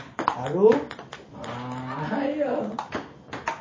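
Table tennis ball being hit back and forth between two bats and bouncing on the table: a run of sharp clicks, several a second. A voice calls out between the hits.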